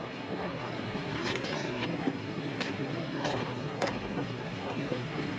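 An engine running steadily, a low even hum, with scattered clinks and knocks over it.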